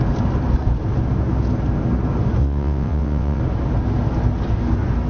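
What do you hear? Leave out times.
Car being driven, its engine and tyres making a steady low rumble.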